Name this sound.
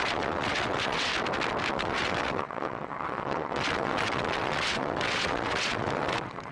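wind noise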